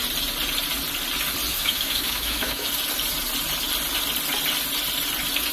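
Marinated prawns deep-frying in hot oil in a pan: a steady, even sizzle of bubbling oil. The prawns have just been turned over to brown on their second side.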